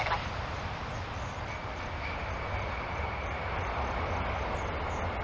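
Four-engine Boeing 747-400 airliner rolling out on the runway just after touchdown: a steady jet-engine rumble and roar, with a faint high whine joining about two seconds in.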